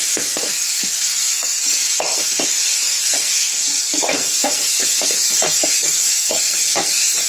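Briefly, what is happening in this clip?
Sliced onions and ginger-garlic paste sizzling in oil in an aluminium kadai, stirred with a wooden spatula that scrapes and taps against the pan.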